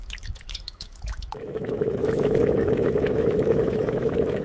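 A few light clicks and small splashes as raw chicken pieces are lowered into broth with chopsticks. About one and a half seconds in, this gives way to the steady bubbling of a pot of tomato soup boiling on a gas stove.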